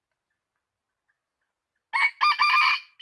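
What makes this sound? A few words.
junglefowl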